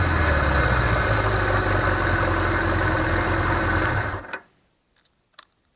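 Suzuki GS750E air-cooled inline-four engine idling steadily, then switched off about four and a half seconds in, dying away within a fraction of a second. A couple of faint clicks follow.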